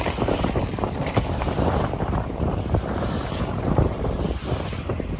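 Strong wind buffeting the microphone over the rush and splash of water along the hull of a Contessa 26 sailing yacht heeled under sail.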